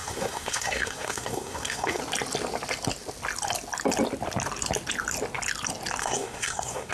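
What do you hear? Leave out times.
Close-miked wet eating sounds of jelly cups: the soft jelly squishing as it is pulled from the plastic cups, bitten and chewed, with lip smacks and small sucking clicks.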